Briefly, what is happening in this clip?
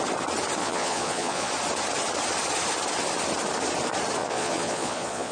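Wind rushing over the camera's microphone during a descent: a steady, even rushing noise with a few faint ticks.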